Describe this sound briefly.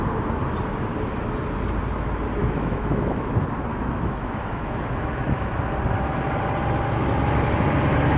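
City road traffic with a steady low rumble.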